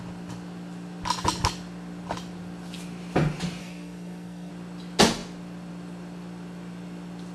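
Clicks and knocks of a camera tripod being handled and adjusted: a quick run of three clicks just over a second in, a few lighter knocks and a dull thud, then one sharp knock about five seconds in, the loudest. A refrigerator's constant hum sits underneath.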